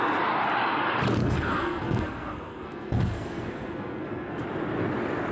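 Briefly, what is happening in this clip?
Airstrike explosions: five heavy blasts with rumbling tails, spaced irregularly.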